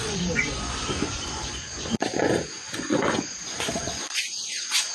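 Steady chirping of an insect chorus, with a few short bursts of rustling about halfway through as a large plastic bag of popcorn is handled.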